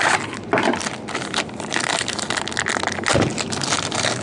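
A cardboard trading-card pack box being torn open and its black plastic inner wrapper crinkled and pulled apart: a run of crackles and small tears, with the loudest crack a little past three seconds in.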